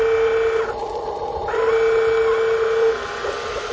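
Huina 1573 RC dump truck's electric tipper motor whining as the bed lifts to dump its load of rice grain. It runs in two spurts of one steady pitch, about a second and then about a second and a half, with a pause of about a second between.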